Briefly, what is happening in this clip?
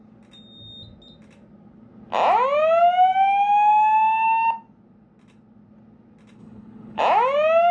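Fire alarm voice-evacuation speaker-strobe sounding the slow-whoop tone of the old Simplex evacuation message.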